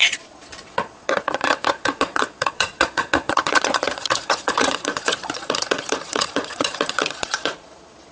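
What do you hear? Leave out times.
Close-up kitchen prep sounds. First scattered taps and clicks as eggs are handled in a plastic container.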